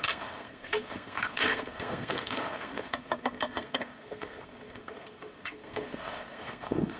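Handling sounds on a workbench: a run of light, irregular clicks and ticks, the loudest about one and a half seconds in, as a metal straightedge is lifted off a painted steel safe door panel and small strips of fine-line masking tape are pressed and picked at.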